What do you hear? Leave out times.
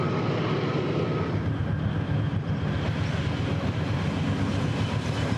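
Diesel freight trains passing: locomotive engines running over a steady rumble of wheels on rail.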